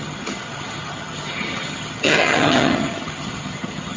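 A person giving one short throat-clearing cough about two seconds in, against quiet room tone.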